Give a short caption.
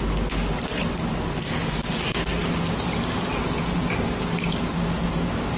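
Clear glitter slime worked by hand in a glass bowl.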